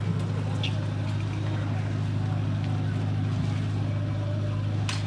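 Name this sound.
truck engine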